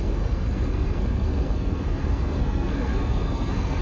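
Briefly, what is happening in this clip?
Steady low rumble of a car being driven, heard inside the cabin: road and engine noise.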